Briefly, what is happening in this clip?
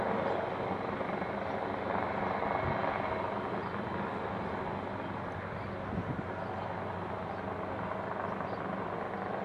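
AgustaWestland AW139 twin-turbine helicopter hovering low, its rotors and turbines running steadily.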